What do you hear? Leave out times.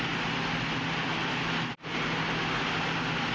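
Tata Cummins 6BTA turbocharged six-cylinder diesel in a generator set running steadily on its load trial after an overhaul.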